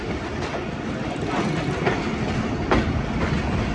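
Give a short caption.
Passenger coach running along the track, heard from its open doorway: a steady rumble with the clickety-clack of the wheels over the rails.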